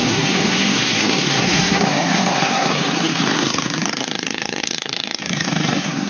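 Small single-cylinder engines of two racing minibikes running hard, their note wavering as the throttle is worked, with a brief drop about five seconds in.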